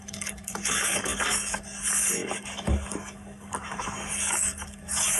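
Paper pages of a handmade journal rustling and sliding against each other as they are turned by hand, in several short bursts, with a single thump about three seconds in.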